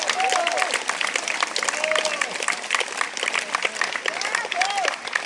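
Audience applauding: many hands clapping, a dense stream of claps.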